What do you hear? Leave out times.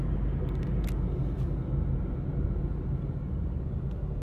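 Car engine and road noise heard from inside the cabin while driving in slow convoy traffic: a steady low rumble.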